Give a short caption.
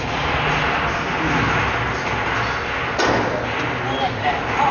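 1929 ASEA traction freight elevator, modernised by Stockholms Hiss-service, on a ride.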